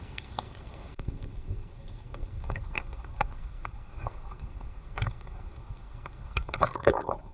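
Seawater sloshing and gurgling around an action camera in its waterproof case at the sea surface, with scattered clicks and splashes. It grows louder about a second in, and near the end a short flurry of louder splashing gives way to a quieter hush.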